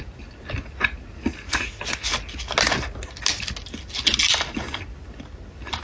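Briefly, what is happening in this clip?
Someone chewing food close to the microphone, with soft wet mouth clicks.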